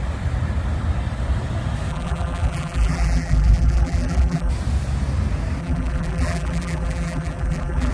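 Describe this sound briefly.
Steady rush of a water fountain's falling water.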